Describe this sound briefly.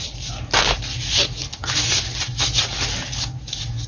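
Light rustling and scattered soft clicks of gloved hands handling paper and a stamp that clings to the glove.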